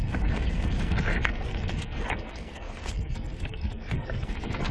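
Mountain bike rolling fast down a dry dirt singletrack: a constant low tyre-and-trail rumble with an irregular run of rattles and knocks from the bike over bumps.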